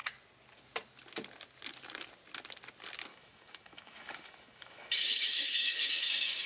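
A plastic bag of wood fuel pellets crinkling and crackling as it is handled and opened. About five seconds in, pellets start pouring from the bag into a stainless steel Solo Stove with a sudden loud, steady rattle.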